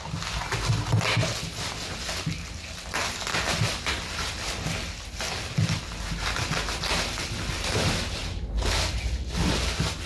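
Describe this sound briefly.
Bubble wrap crinkling and tearing as it is cut open with a knife and pulled away.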